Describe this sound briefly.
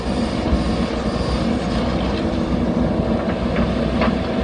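JCB backhoe loader's diesel engine running steadily under load as the backhoe digs a trench, with a few sharp clanks from the bucket and arm.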